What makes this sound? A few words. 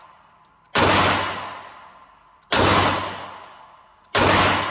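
pistol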